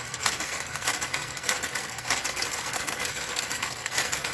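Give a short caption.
Brother KG-93E motorised garter carriage running along the knitting machine's needle bed.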